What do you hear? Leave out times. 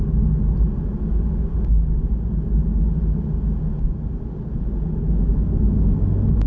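Car engine and road noise heard from inside the cabin while driving slowly: a steady low rumble that eases off briefly a couple of times.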